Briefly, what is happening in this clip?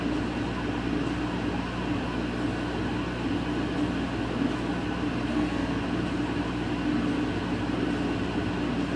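Laser cutter running while it engraves a design into cherry wood: a steady mechanical hum and whir that holds even throughout.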